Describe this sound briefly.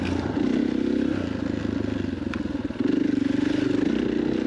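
KTM 500 EXC dirt bike's single-cylinder four-stroke engine running under way on a rough trail, the revs rising and falling with the throttle, with occasional knocks and clatter from the bike over the ground. The clutch is hot and dragging a little, so the bike is accelerating poorly.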